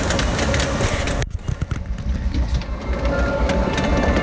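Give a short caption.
Log flume ride boat clattering along its track, a rapid run of clicks over a steady rumble.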